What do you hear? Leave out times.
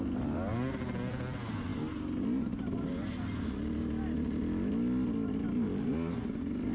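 Enduro dirt bike engines idling and revving, their pitch rising and falling again and again, with people talking over them.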